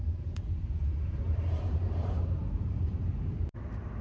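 Steady low rumble of a vehicle in motion, with a click about half a second in and a momentary drop to silence near the end.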